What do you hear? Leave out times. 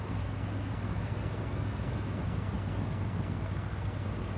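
Light aircraft's engine and propeller droning steadily in flight, heard from an open cockpit with wind rushing past.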